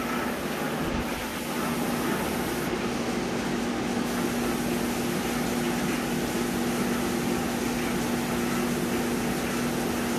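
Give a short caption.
Airless paint sprayer in use: a steady hiss from the spray gun as it atomises white 2K coating, thinning out briefly a few times, over a constant machine hum.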